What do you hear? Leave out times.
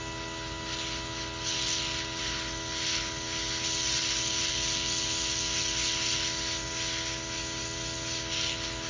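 Luminess Air airbrush makeup system: its small compressor running with a steady hum.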